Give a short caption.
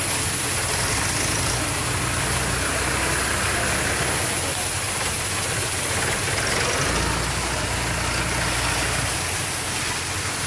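Mahindra 475 tractor's diesel engine running steadily, powering a paddy cleaning machine and elevator conveyor that loads paddy into a trailer. The engine's low hum shifts in strength a few times.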